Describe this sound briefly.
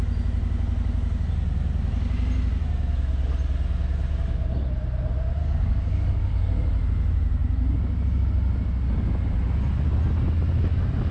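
Touring motorcycle engine running at low speed in slow city traffic, heard from the rider's seat.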